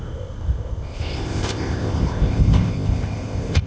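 Steady low rumble of a parked airliner at the gate, with a steady high whine that comes in about a second in. Three sharp clicks fall about a second apart.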